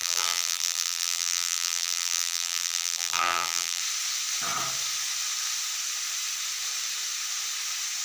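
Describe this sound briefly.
Diced potatoes sizzling in hot oil in an aluminium kadai on a gas stove.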